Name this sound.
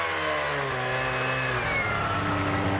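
snowmobile engine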